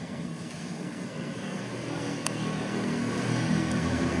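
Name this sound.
motor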